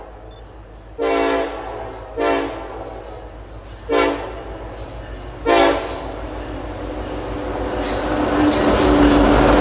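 Union Pacific SD70AH diesel locomotive sounding its Nathan K5LLA five-chime air horn in a series of blasts: a long one about a second in, then three short ones. After that the engine and wheels grow steadily louder as the locomotive passes close by, loudest near the end.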